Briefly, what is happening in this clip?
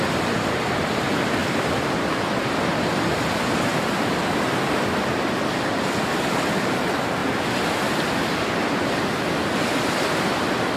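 Surf: small waves breaking and washing up a sandy beach, a steady rush of water.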